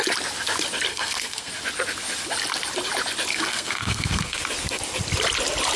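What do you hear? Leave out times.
Dogs swimming and paddling through lake water.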